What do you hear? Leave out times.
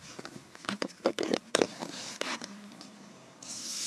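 Handling noise of a phone being moved and set in place: scattered taps and knocks on the body and the microphone.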